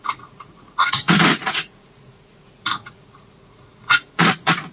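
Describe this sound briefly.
Hand tools and metal parts clicking, clinking and scraping as an old air compressor's pump head is worked on by hand. The clinks and short scrapes come irregularly.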